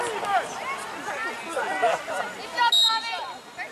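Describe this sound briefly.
Spectators and coaches chattering along the sideline.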